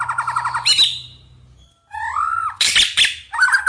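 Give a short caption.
White-rumped shama (Medan-type murai batu) singing loudly and continuously.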